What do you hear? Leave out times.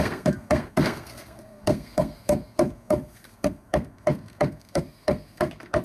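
A small hammer bashing a soil-caked clump of corroded WW2 bullets in a plastic paddling pool.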